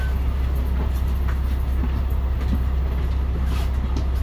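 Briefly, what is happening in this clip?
Volvo D10A-285 diesel engine of a double-decker bus idling steadily, heard from inside the bus.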